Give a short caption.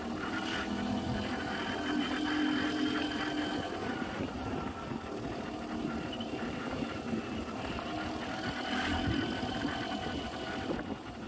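Aprilia SR GT scooter's engine running while riding slowly, its note rising and falling with the throttle.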